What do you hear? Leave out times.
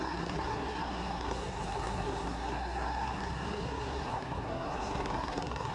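Go-kart engine running hard on board the kart, its pitch rising and falling as the throttle opens and closes through the corners. A few brief high-pitched squeals cut in now and then.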